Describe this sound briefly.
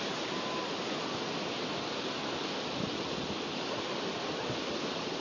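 Ocean surf breaking and washing on the beach, heard as a steady, even rushing.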